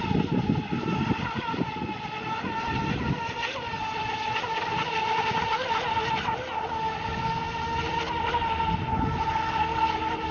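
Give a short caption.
Feilun FT011 electric RC speedboat's brushless motor running at high speed, giving a steady high-pitched whine that wavers slightly as the boat carves tight circles.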